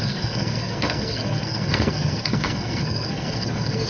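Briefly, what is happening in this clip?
Crickets chirping steadily, with a few faint clicks scattered through.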